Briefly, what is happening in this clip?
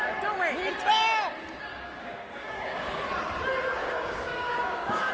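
Spectators shouting and talking in a gym hall, a mix of voices throughout.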